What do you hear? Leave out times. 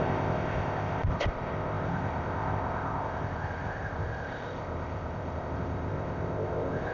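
Airbus A330-300 airliner with General Electric CF6 turbofans passing on final approach. It makes a loud jet rush with a high whine that fades steadily as it moves away toward the runway.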